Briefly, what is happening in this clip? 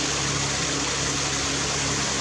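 Small waterfall pouring over rocks into a pool: a steady, even rush of falling and splashing water.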